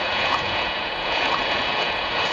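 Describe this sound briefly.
Shortwave static and hiss from an Eton Grundig Edition Field BT receiver tuned to 5 MHz.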